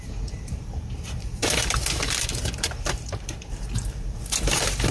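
Crackling, clicking rustle of a paper food container being handled while eating, in two short bursts, about one and a half seconds in and again near the end.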